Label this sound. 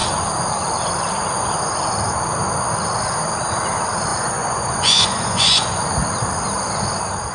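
shrike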